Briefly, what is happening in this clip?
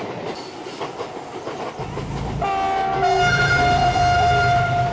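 A WDG4G diesel locomotive hauling a container freight train approaches and passes close by, growing louder with a deep engine rumble.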